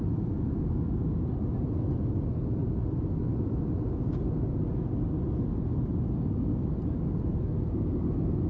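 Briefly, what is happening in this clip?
Airbus A320-family jetliner cabin noise in cruise: a steady low rushing drone of airflow and engines, with a faint thin whine above it.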